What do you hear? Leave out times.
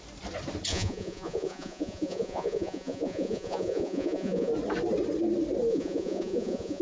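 Pakistani domestic pigeons cooing in a small loft.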